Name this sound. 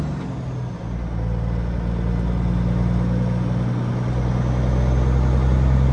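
truck engine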